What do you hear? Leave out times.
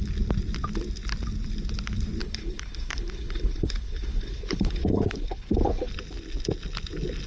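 Underwater ambience heard through a submerged camera: a steady low rumble of moving water with scattered crackling clicks throughout, and a few short squeaky sweeps.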